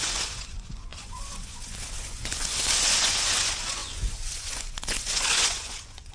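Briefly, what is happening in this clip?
Dry grass and mulch rustling and crackling in several bursts as a hand pushes through it to the soil at the base of a young mandarin tree. A few faint, short bird calls sound in the background.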